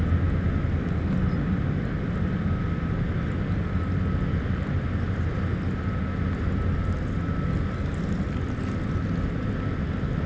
Two boats are passing on the Albert canal. The first one is small and slow. The second one is big and makes big waves. It's the Duchesse from Zwijndrecht. IMO number of this boat is 244660540 and it's an oil tanker. If you be very very careful hearing this second boat, you will hear, in the cabin, the small dog who hates me !! Poor driver ;-)
Riemst, Belgium, 20 January 2018